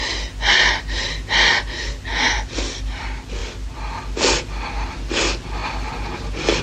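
Heavy breathing from a film soundtrack: quick breaths about one a second, then three sharper gasps spaced further apart in the second half.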